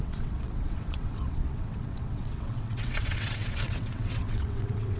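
Low steady hum inside a car, with quiet eating noises and a short crackling rustle about three seconds in.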